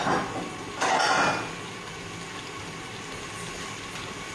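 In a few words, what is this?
kitchen utensils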